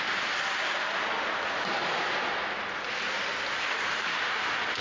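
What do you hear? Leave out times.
Ice hockey play on a rink.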